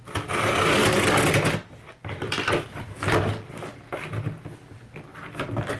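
Cardboard shipping box being torn open: a long rip of packing tape near the start, then shorter scrapes and rustles as the cardboard flaps are pulled apart.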